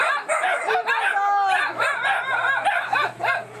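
A rooster crowing once, about one and a half seconds in, over a busy mix of voices and small dogs yapping.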